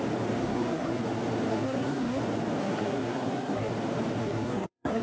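Steady hum and rumble of a stopped E233 series 1000 electric train, with its doors open and its on-board equipment running. The sound cuts out for a moment about four and a half seconds in.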